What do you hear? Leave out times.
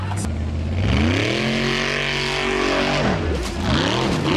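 Formula Offroad buggy's engine revving hard, the revs climbing steeply with tyres spraying dirt. After a sharp knock, the revs swing up and down several times as the buggy rolls over on the slope.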